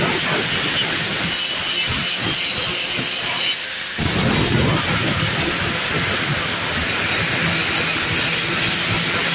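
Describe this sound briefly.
Electric angle grinder with a thin disc grinding a welded joint on square hollow steel tubing smooth, a steady high whine over a grinding hiss. The whine rises and falls slightly in pitch a couple of times.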